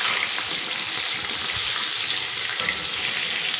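Flour-coated chicken pieces deep-frying in hot oil in a karahi, a steady sizzling hiss, while a wire-mesh skimmer turns them in the oil.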